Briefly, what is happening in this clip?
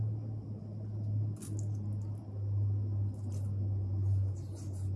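Two people slurping and chewing instant noodles: a run of short, wet slurps and mouth noises, over a steady low hum.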